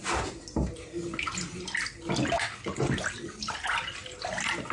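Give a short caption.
Lemonade sloshing and splashing in a plastic bowl as it is stirred with a wooden spoon, with lemon juice dripping from a hand-held lemon squeezer. Scattered faint knocks and splashes.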